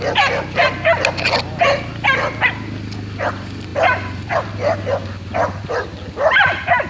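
Dogs barking in quick repeated short barks while baying a wild hog, loudest near the end.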